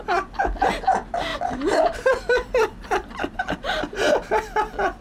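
Two people laughing hard together, in a long run of short bursts.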